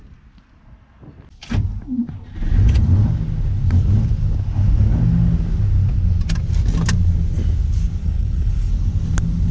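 A sharp knock about a second in, then, from about two seconds in, the 1950 DeSoto's flathead straight-six running steadily with the car under way, heard loud from inside the cabin with road noise.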